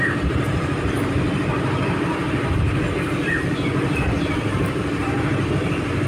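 Outdoor background noise: a steady low rumble with a faint constant hum and a few brief, faint high chirps scattered through it.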